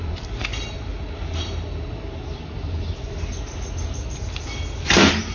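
A single shot from a .177 Diana Mauser K98 spring-piston air rifle about five seconds in: one sharp, loud crack, the pellet leaving at about 726 feet per second.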